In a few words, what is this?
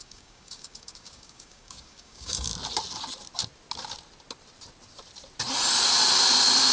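drain cleaning machine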